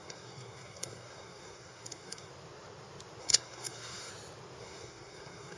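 Pliers clicking against a swallowed 1/0 fish hook while working to break its barb off: a few sharp metal ticks, the loudest about three and a half seconds in, over a steady low hiss.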